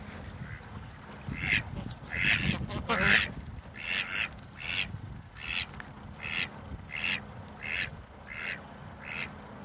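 Ducks quacking: about a dozen evenly spaced quacks, starting about one and a half seconds in, loudest early on and growing fainter toward the end.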